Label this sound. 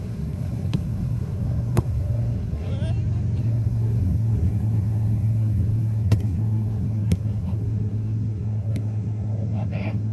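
engine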